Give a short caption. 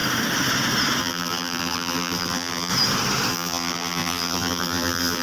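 New Hind 999 combine harvester running as it cuts paddy: a steady, loud mix of diesel engine and the reel, cutter bar and threshing machinery, with a thin high whine on top.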